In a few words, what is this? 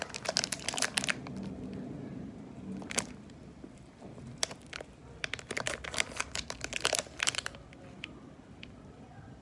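candy wrapper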